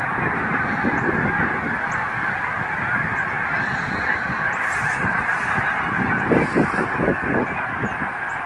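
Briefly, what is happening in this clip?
A large flock of Canada geese honking in flight: a dense, continuous chorus of many overlapping calls.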